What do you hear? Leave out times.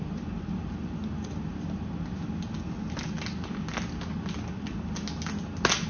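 Plastic packaging and bubble wrap crinkling and rustling in the hands as small parts are unwrapped.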